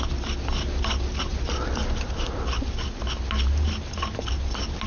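Hands unscrewing a threaded fitting from the end of an FX Wildcat air rifle's depressurised air cylinder: faint metal rubbing with scattered light ticks and a couple of sharper clicks, about three and a half and five seconds in.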